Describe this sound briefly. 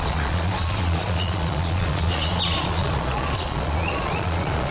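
Insects droning steadily at one high pitch, with a few short bird chirps, over a steady low rumble.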